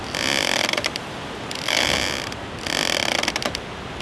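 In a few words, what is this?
footsteps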